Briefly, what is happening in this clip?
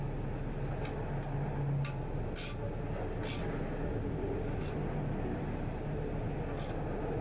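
Scattered light clicks and short metallic scrapes of the oil drain plug being refitted and tightened with a hand tool, over a steady low hum.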